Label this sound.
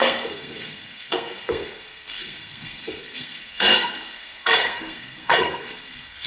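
frying pan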